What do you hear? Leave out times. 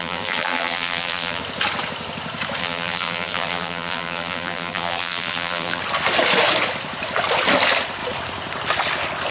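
Small engine-driven water pump running steadily, with repeated splashing and sloshing of someone wading and groping through shallow muddy water.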